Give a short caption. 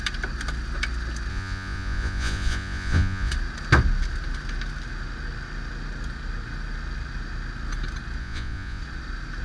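Engine-driven hydraulic power unit running steadily with a steady whine while Hurst hydraulic spreaders force open a car door. A few sharp cracks come as the door metal gives.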